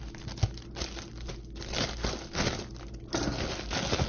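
Clear plastic bags around plush toys crinkling as they are handled, in irregular rustling bursts with a couple of brief lulls.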